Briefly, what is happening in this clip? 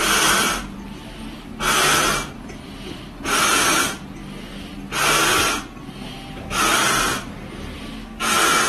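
A man inflating a large latex balloon by mouth.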